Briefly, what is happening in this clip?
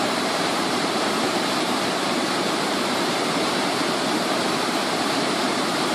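Loud, steady rush of water pouring through a dam's open spillway gates.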